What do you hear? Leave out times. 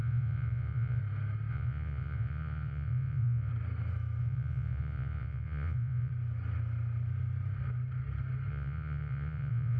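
Yamaha YXZ1000R side-by-side's three-cylinder engine running under way from inside the cab, its note rising and falling with the throttle.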